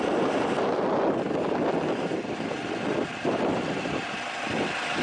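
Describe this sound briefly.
Hyster H4.0FT diesel forklift.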